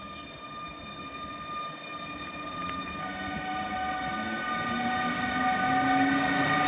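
Newag Griffin (EU160) electric locomotive drawing a passenger train, getting louder as it approaches. Its traction motors give several steady whining tones, and about halfway through a lower whine starts to rise in pitch as the train picks up speed.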